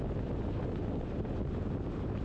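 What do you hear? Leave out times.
Steady rumble of a car driving at highway speed: tyre and wind noise, low and unbroken.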